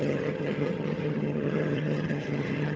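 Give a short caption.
Racing ATV engines revving up and down continuously as several quads ride the motocross track, the pitch rising and falling with the throttle.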